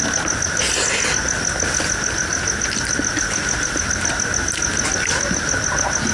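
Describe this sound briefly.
Insects chirping steadily: a high, rapidly pulsing trill over a lower steady drone. Faint scattered clicks and smacks of someone eating rice and curry by hand.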